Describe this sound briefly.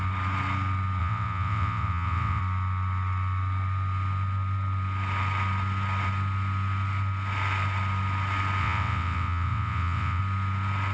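Electric motor and propeller of a Parkzone BF109 RC model plane in flight, heard from a camera mounted under it: a loud steady drone with a higher whine.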